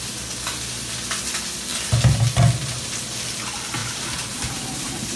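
Steady sizzle of chicken frying in a pan, with two dull knocks about two seconds in. Boiled broccoli and its cooking water are poured from a saucepan into a stainless steel colander in a steel sink.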